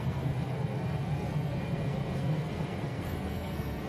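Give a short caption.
Inside a NABI 40-foot transit bus, heard from the cabin.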